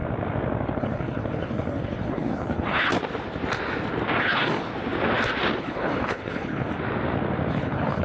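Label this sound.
gunfire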